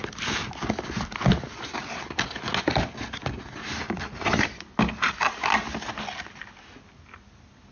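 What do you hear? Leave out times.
Cardboard perfume packaging handled by hand: irregular scrapes, rustles and light taps as the flaps of a stiff black inner box are opened and the gold outer box is slid and turned.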